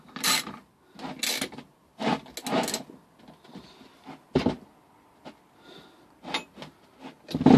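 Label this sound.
ratchet wrench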